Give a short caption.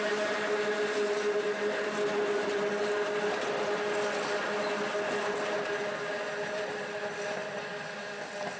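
Two-car Train jaune, a metre-gauge electric train, running past on its mountain track.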